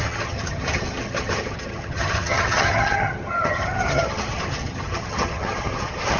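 A rooster crowing faintly once, about two and a half seconds in, over a steady low hum.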